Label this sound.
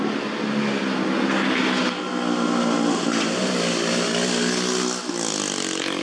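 engine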